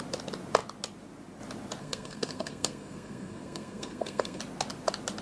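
Keys being pressed on a handheld calculator: a run of light, irregular clicks, several a second.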